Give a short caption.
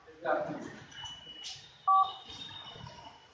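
Sony Xperia M4 smartphone beeping from its speaker during its proximity sensor test.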